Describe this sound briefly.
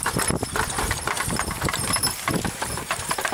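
Hooves of draft horses and saddle horses clopping on grassy ground as a wagon train passes, with many irregular hoofbeats overlapping.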